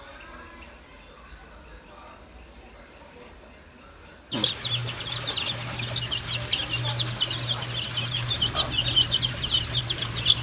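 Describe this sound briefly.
Chicks peeping rapidly and hens clucking, in several short stretches that cut in and out abruptly. A steady low hum runs under the loudest stretch.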